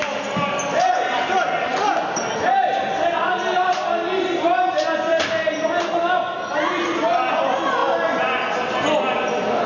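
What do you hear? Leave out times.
Futsal ball being kicked and bouncing on a hard sports-hall court, sharp thuds echoing around the hall, with players' voices calling throughout.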